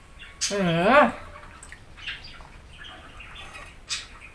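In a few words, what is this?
spoon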